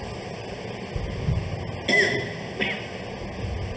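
A short cough or throat-clear into a microphone about halfway through, followed by a smaller one a moment later, over faint hall noise.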